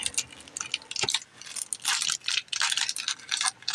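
Plastic shrink wrap on a sealed Blu-ray case crackling and crinkling in quick, irregular little clicks as it is pulled off by hand.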